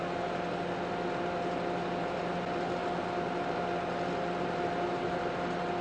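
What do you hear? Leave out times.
Steady machine hum: an even hiss with a high steady tone and lower steady tones beneath it.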